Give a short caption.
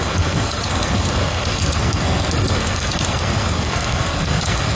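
Steady rain falling at night, a constant hiss with many sharp drip ticks of drops striking near the microphone.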